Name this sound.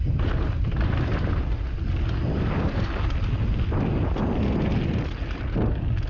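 wind noise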